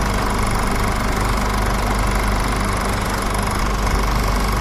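No real soundtrack: steady hiss and hum with a faint steady whine, the background noise of a VHS transfer of a silent film.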